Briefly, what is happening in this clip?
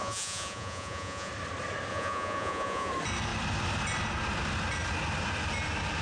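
A string of short cuts of passing diesel freight locomotives: horn chords blowing, one horn dropping steadily in pitch as the locomotive goes by, and the rumble and clatter of a train rolling past.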